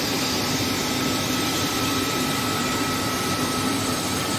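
Steady drone of thermal power plant machinery: an even rushing noise with a low hum and a faint high whine that stops near the end.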